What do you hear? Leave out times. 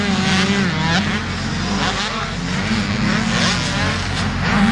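Several motocross bike engines revving and running at once, their pitch constantly rising and falling as the bikes race on the track.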